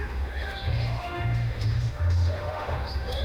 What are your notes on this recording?
over the past six weeks, since the beginning of the lockdown and social distancing regulations, "Brandheide radio" goes on air for 30 minutes form some speakers in one of the gardens. here we are listening to the special street mix from a little further down the road; the birds in some large old trees here seem to enjoy tuning in too...